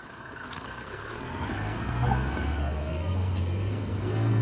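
Toyota Fortuner Legender's 2.8-litre four-cylinder diesel engine revving hard as the SUV accelerates across loose sand into a steep dirt hill climb. The engine note climbs in pitch and grows louder over the second half.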